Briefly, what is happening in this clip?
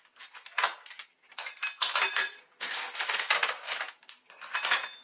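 Plastic bags crinkling and rustling in bursts as groceries are unpacked and handled, with plastic food containers handled on the counter.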